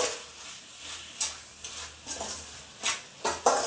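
Slotted metal spoon scraping and stirring chicken masala around an aluminium kadai as the chicken sautés, about six strokes, with the strongest near the end, over a sizzle from the pan.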